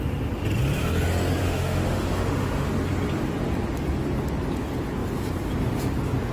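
City street traffic noise: a motor vehicle's engine running close by, its low hum coming up about half a second in and holding steady over the road noise.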